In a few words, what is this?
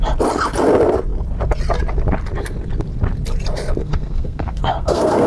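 slurping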